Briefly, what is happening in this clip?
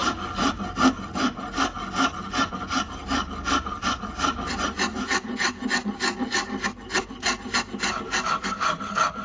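A rasp worked in rapid back-and-forth strokes on an ebony axe handle, shaping the wood by hand.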